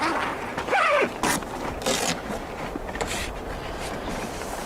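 Several short zipper-like scrapes and rustles of tent fabric being handled. A brief pitched sound comes about a second in.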